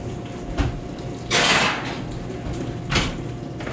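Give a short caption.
A baking tray going back into the oven.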